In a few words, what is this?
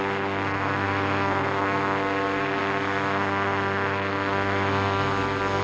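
paramotor engine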